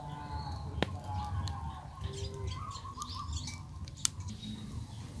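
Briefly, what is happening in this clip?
Small wood fire crackling with scattered ticks and two sharper pops, under birds chirping.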